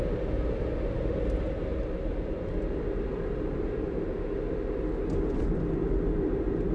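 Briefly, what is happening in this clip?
Car driving at a steady cruising speed, heard from inside the cabin: an even, unbroken road noise of tyres on asphalt with the engine underneath.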